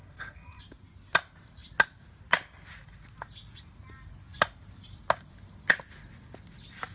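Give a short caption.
Cleaver chopping raw chicken into pieces on a round wooden chopping board: sharp, irregular knocks of the blade into the wood. There are a few early on.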